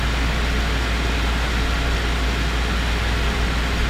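Steady low hiss with a faint constant low hum underneath: the room and microphone background of a voice-over recording, with no other event.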